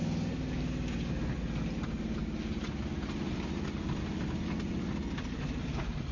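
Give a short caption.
Chevy 350 V8 in a 1979 Jeep CJ-5 pulling the Jeep along a wet dirt track, heard from inside the cab.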